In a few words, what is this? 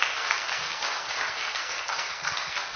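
applause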